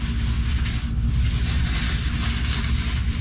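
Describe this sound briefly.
Soft, uneven rustling of a clear plastic bag being handled, over a steady low hum.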